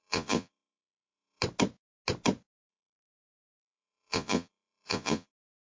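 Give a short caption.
Computer mouse button clicking in quick pairs, about eleven pairs with short irregular pauses between, as the scrollbar's down arrow is clicked to page through a document.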